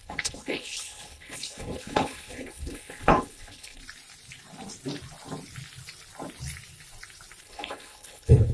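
Cooking in a frying pan: a spatula knocking and scraping irregularly as sliced onion goes into the hot pan and is stirred, with a heavier thump at the start and another near the end.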